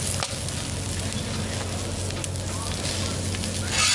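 Onions, curry leaves, garlic and ginger sizzling and crackling in oil on a hot flat-top griddle, with a sharp pop about half a second in. Near the end a metal spatula scrapes across the griddle plate.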